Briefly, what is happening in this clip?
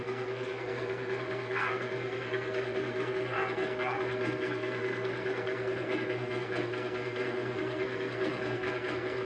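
Butterfly electric sewing machine running steadily, stitching fabric.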